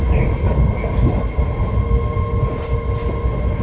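MBTA Red Line subway car heard from inside the cabin: a steady low rumble with a constant hum of a few high steady tones from the car's running equipment.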